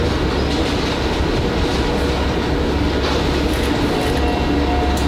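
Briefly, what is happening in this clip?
Car assembly line factory noise.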